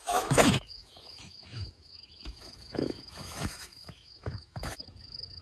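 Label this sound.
animal call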